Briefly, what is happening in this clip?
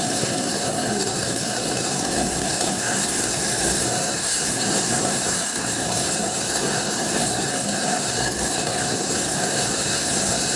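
Belt-driven bench buffer running steadily, its electric motor driving a spinning wire wheel and a buffing wheel. The sound briefly drops out a few times.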